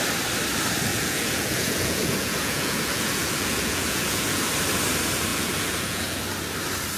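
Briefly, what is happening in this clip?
Ocean surf washing onto a sandy beach.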